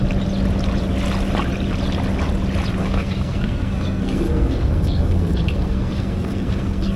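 A steady, low machine hum with one constant pitch, and faint scattered clicks over it.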